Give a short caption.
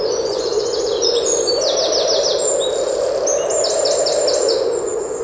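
Forest ambience fading in: birds calling in quick series of high chirps over a steady low rushing background.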